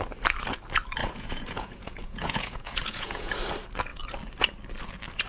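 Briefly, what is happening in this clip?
Cooked crayfish being eaten close to a lapel microphone: shells cracking and crunching as they are bitten and pulled apart by hand, with chewing, in many quick irregular crackles.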